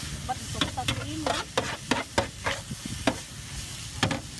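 Metal spatula scraping and tapping on a flat griddle while short noodles, bean sprouts and chives are stir-fried, over a steady sizzle. The strokes come unevenly, about two a second.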